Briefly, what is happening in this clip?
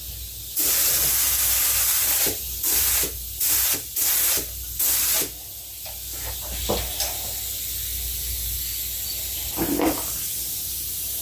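A SprayIt 33000 LVLP gravity-feed paint spray gun hissing as air and paint spray from the nozzle. First comes a string of short trigger bursts, each with a sharp start.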